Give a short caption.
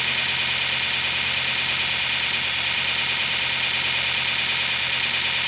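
Fein Grit GI150 belt grinder with GIC centerless attachment grinding a thick-walled 3-inch steel tube: a steady motor hum under the hiss of the abrasive belt on the rotating tube as it feeds through.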